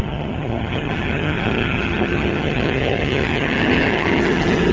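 City street traffic noise, steady at first, then growing louder about four seconds in as a large vehicle, a city bus, passes close by.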